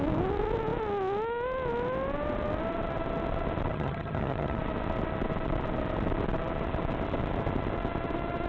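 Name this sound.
quadcopter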